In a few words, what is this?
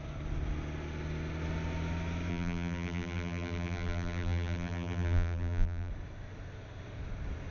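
motorcycle engine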